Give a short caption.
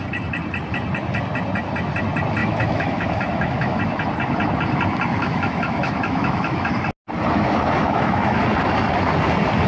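Street traffic with a pedestrian crossing signal beeping rapidly and evenly. After a sudden cut, louder traffic noise from passing vehicles.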